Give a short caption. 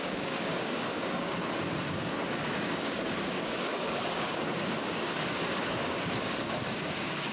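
High-pressure water spray from a car-wash pressure washer hitting a pickup's bodywork.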